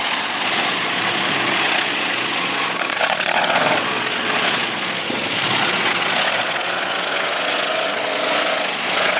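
Several demolition derby cars' engines running hard and revving, over a thick rush of noise. One engine climbs in pitch through the second half as its wheels spin in the mud.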